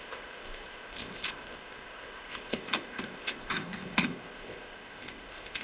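Metal spacers clicking and clinking as they are slid by hand onto a go-kart's stub axle: a scatter of light ticks and small knocks, busiest around the middle.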